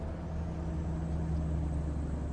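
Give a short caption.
Volvo truck's diesel engine running under way, heard from inside the cab.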